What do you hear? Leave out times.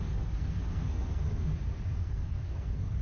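Wind buffeting the microphone in a steady low rumble, over sea waves washing against the rocks.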